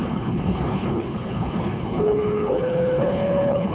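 Inside a moving electric commuter train: steady rumble of the wheels on the rails, with a traction-motor whine that starts about two seconds in and steps up in pitch twice.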